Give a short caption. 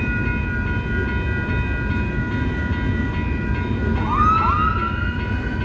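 Hopper cars of a slow Union Pacific rock train rolling through a grade crossing with a steady low rumble, under the continuous ringing of the crossing's warning bells.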